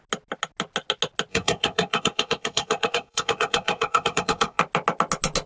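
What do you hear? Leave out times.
A hand screwdriver's ratchet clicks quickly and evenly as screws are driven into an aluminium gearbox cover.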